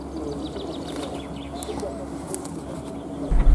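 Birds calling faintly, a few scattered chirps and calls over quiet outdoor background. Near the end it cuts abruptly to a 4x4's engine and road noise, much louder, heard from inside the cabin.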